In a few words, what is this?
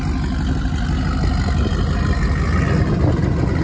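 vehicle engine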